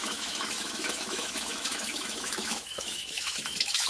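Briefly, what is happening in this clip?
Water pouring from a pipe into an inflatable paddling pool as it fills, splashing steadily where a child's hand is held in the stream.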